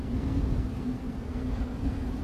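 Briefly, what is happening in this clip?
Snowstorm wind: a deep, gusting rumble with a steady low hum over it.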